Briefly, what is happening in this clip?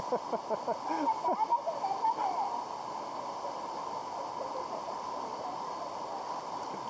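Steady rush of a waterfall pouring down a smooth rock slab into a plunge pool.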